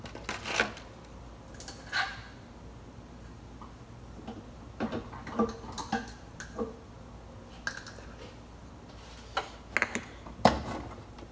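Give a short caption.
Scattered clicks, knocks and rustles of kitchen things being handled while making a boxed brownie mix.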